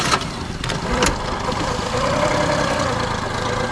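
Boat motor running steadily while trolling, with a sharp click at the start and another about a second in.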